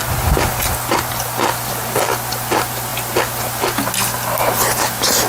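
A person chewing a mouthful of food with the mouth open, wet smacking clicks at about two a second, over a steady low hum.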